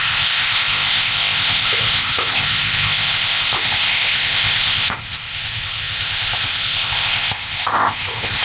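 Shredded cabbage sizzling as it fries in a wok, a steady hiss, while a metal spatula stirs and scrapes it against the pan with a few short knocks. The sizzle eases slightly about four and a half seconds in.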